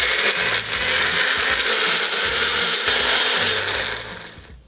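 Small personal blender running, grinding chilies, red onion, garlic and turmeric into a spice paste. The motor starts at once, dips briefly about a second in, and winds down to a stop near the end.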